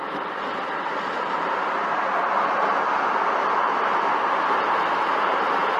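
Steady road and tyre noise heard inside a car cabin at highway speed, growing a little louder as the car runs alongside a tractor-trailer tanker.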